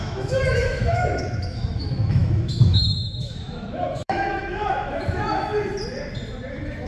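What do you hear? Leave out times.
Basketball being dribbled on a hardwood gym floor, with players' and spectators' voices echoing in the large gym.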